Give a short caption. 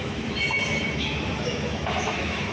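Steady background noise of a packed crowd.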